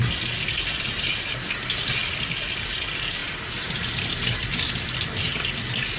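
Water running steadily from a kitchen sink tap as gloved hands rinse under the stream, with one short knock about a third of half a second in.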